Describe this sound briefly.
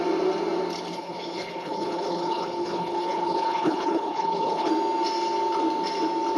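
Stator-dismantling machine running with a steady hum, with frequent metal clinks and clanks as copper windings are pulled out of an electric-motor stator.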